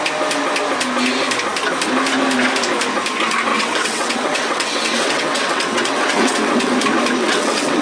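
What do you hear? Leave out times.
Robotic milking machine running.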